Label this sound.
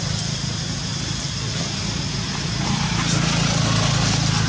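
engine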